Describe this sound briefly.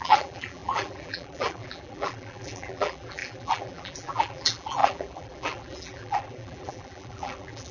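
Biting and chewing cherry tomatoes close to the microphone.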